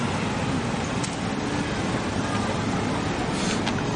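Street traffic: motorcycles, scooters and cars passing, with their engines making a steady din. A short hiss comes near the end.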